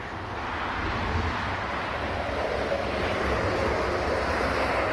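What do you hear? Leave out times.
Sulzer-engined 060-DA (LDE2100) diesel-electric locomotive working a freight train. Its engine drones steadily.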